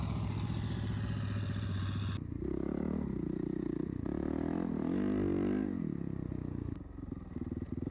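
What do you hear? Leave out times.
Honda CRF450R dirt bike's single-cylinder four-stroke engine revving up and down while riding, its pitch rising and falling repeatedly, with several abrupt cuts in the sound.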